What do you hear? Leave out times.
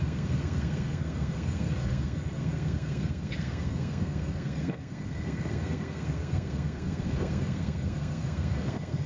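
Thames Clipper river-bus catamaran under way: the steady low drone of its engines, with a faint steady high whine above it.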